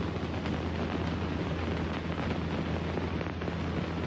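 Steady hiss with scattered small crackles over a low, steady hum.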